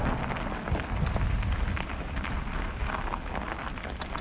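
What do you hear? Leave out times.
Riding a bicycle through snow: a steady rumble of wind on the microphone under a continuous crackling hiss of tyres on a snowy road, with many small clicks throughout.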